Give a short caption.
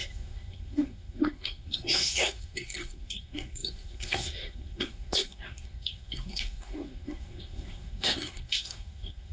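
Metal fork and spoon scraping and clinking on a ceramic plate while gathering up instant noodles, with close-up chewing.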